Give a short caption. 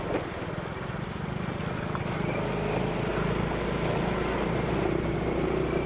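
Motorcycle engine running steadily while riding, with wind noise on the camera microphone; the engine pitch drifts gently up and down with the throttle.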